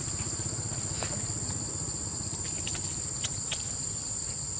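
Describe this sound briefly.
Steady, high-pitched insect drone that runs on without a break, over a low background rumble.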